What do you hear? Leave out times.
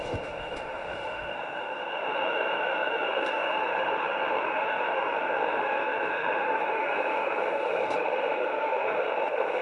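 Icom IC-R75 shortwave receiver in upper-sideband mode giving a steady, narrow-band static hiss on an HF aviation channel between transmissions.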